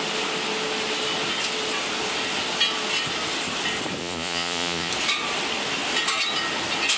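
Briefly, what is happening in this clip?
Steady rushing noise of storm wind through trees.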